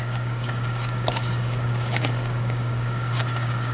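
Steady low hum with a few faint, light clicks as small adhesive rhinestone studs are handled and pressed onto a doll's fabric tank top.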